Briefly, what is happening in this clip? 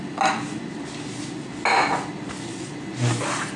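Dough being worked in a glass mixing bowl on a kitchen counter, the bowl knocking and clunking.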